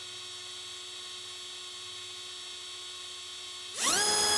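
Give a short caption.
BrotherHobby R4 Returner 2206 2300kv brushless motor on a thrust stand, spinning a 5x4x4 four-blade prop. It gives a steady whine at low throttle.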